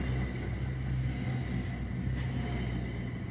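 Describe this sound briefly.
Container wagons of a long freight train rolling past close by: a steady rumble of wheels on rail with a few sharp clicks.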